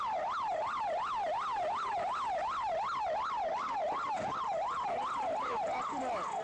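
Police pickup's siren in fast yelp mode, its pitch sweeping up and down about three times a second, loud and unbroken.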